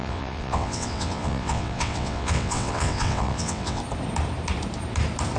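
Typing on a Lenovo laptop keyboard: irregular key clicks that start about half a second in and stop just before the end.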